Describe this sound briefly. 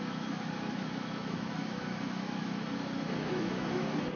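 An engine running steadily, a constant mechanical hum with no change in speed.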